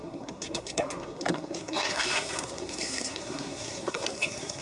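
Small fishing boat with a steady hum running under scattered light knocks and clicks, and a brief hiss about two seconds in, as a gill net is hauled aboard.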